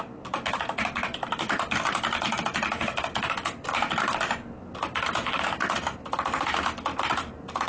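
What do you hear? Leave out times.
Fast typing on a Corsair K95 RGB Platinum mechanical keyboard with linear Cherry MX Speed switches: a dense run of key clacks, broken by a few brief pauses.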